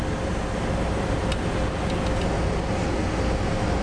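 Steady road and engine noise of a moving road vehicle, heard from inside the cabin: an even low rumble with a faint steady hum and a few faint ticks in the middle.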